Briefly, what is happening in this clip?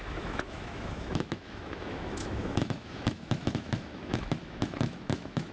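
Fireworks display.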